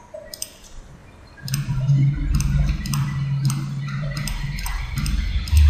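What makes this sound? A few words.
computer mouse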